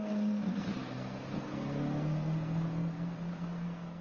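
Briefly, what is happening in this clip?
Lamborghini Aventador's 6.5-litre V12 engine revving and accelerating, its pitch climbing and falling several times, with abrupt breaks between takes.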